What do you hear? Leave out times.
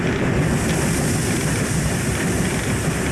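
Class 52 steam locomotive running, heard from its footplate: a steady rumble of the engine and the wheels on the rails.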